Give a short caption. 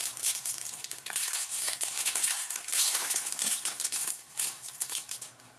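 Shiny plastic trading-card pack wrappers being torn open and crinkled, and cards riffled and handled, in bursts of crackling rustle with quieter pauses between them.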